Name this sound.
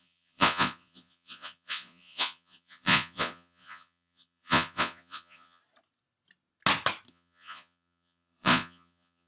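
water bottle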